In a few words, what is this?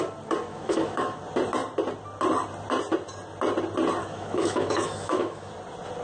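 spoon and pot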